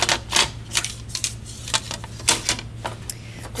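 Irregular sharp clicks and taps of embroidery materials being handled on a worktable, the loudest about two and a half seconds in, over a steady low electrical hum.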